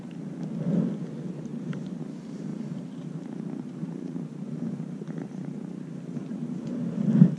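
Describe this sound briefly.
Ginger-and-white kitten purring steadily close to the microphone, with occasional soft rustles and bumps.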